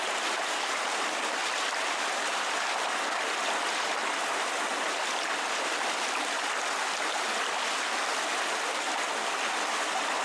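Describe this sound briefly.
Water lapping with rain falling: a steady, even wash of splashing and hiss.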